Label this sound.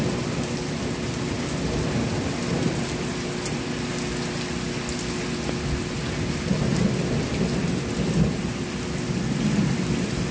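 thunderstorm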